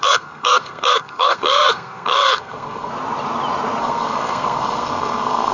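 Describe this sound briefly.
Common raven calling.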